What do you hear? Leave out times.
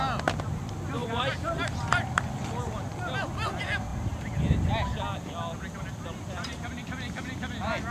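Outdoor soccer-game sound: distant players' shouts and calls come and go over a steady low background rumble.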